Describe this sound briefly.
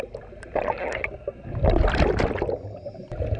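Scuba regulator breathing heard underwater.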